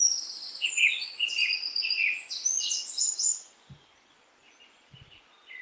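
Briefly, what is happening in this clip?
Small songbirds singing in high, rapid chirps and trills, phrase after phrase.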